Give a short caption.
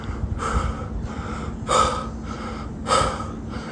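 A person panting hard after a sprint.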